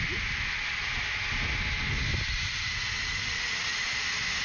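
Zip-line trolley running along its steel cable: a steady whine from the pulleys over the rush of wind on the microphone.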